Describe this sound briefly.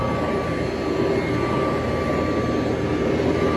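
Kirby Heritage upright vacuum cleaner running as it is pushed over a rug: a steady motor-and-fan whine over a constant rush of air.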